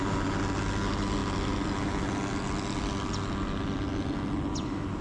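Thermal mosquito-fogging machine running with a steady engine-like buzz while it puts out insecticide smoke against dengue mosquitoes.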